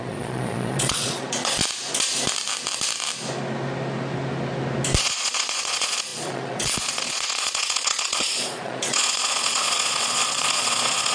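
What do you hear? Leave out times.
MIG welder arc crackling as a finish weld is laid on steel.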